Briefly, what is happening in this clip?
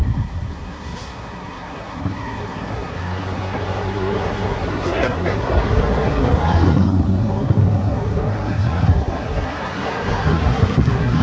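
Vintage half-cab coach's diesel engine driving slowly past across grass, its engine note rising and falling with the revs.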